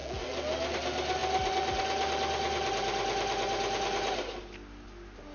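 Electric sewing machine stitching a seam: the motor speeds up over about the first second, runs at a steady fast stitch rate, then slows and stops about four and a half seconds in.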